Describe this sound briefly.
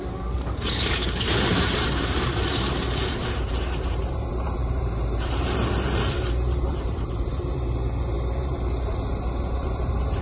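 Excavator-mounted Orsi TPF Piston forestry mulcher running, its rotor shredding brush and saplings over the steady drone of the Case excavator's diesel engine and hydraulics.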